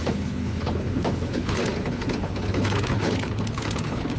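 Ride noise inside a double-decker city bus under way: a steady low engine hum under a haze of road noise, with scattered small clicks and knocks.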